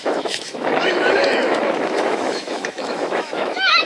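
Young children shouting and calling out, several voices overlapping, with a couple of sharp knocks in the first second.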